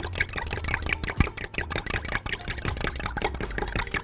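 Fork whisking beaten eggs and milk in a glass measuring jug: rapid, steady clinking of the metal fork against the glass, many strokes a second.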